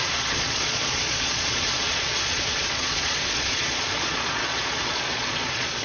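Browned onions sizzling in a frying pan with Pedro Ximénez sweet wine just poured in, the liquid hissing as it cooks down. A steady hiss that eases a little about three and a half seconds in.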